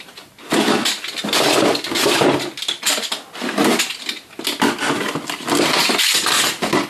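Box cutter slicing through the packing tape along the seam of a cardboard box, with the cardboard scraping and rustling as the box is held and turned, in a series of rough strokes.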